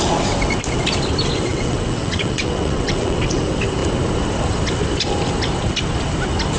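Outdoor ambience: a steady low rumble with scattered short, high ticks or chirps, a few each second.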